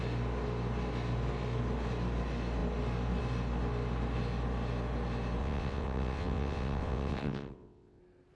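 Electric motor of a homemade cable-driven stair lift running steadily with a hum while it lowers the carriage down the stairs. It cuts off abruptly near the end as the carriage reaches the bottom.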